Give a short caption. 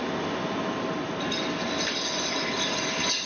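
Hand chain of a manual chain hoist rattling and clinking as it is pulled hand over hand to lift a wire basket of propeller blades out of an etch tank, with occasional metal clanks, over a steady rush of ventilation noise.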